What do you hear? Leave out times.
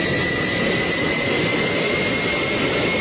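Airliner's jet engines spooling up.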